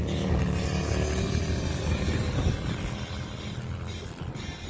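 Two vintage motorcycle engines running hard as the bikes pull away side by side in a beach drag race, getting somewhat quieter after about three seconds as they move off.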